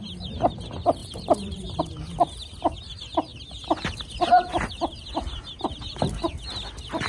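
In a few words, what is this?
hen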